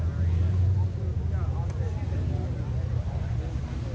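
Pickup truck's engine running under load as it pushes through deep mud, a low steady drone that drops back a little about a second in. Onlookers' voices chatter faintly over it.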